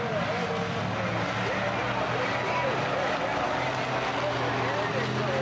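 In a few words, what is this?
race car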